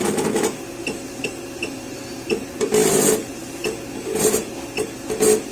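Short high beeps from a pattern tacker's programming panel as its arrow keys are pressed, coming irregularly about every half second to second. A few louder brief bursts of rustling noise break in, the biggest about three seconds in.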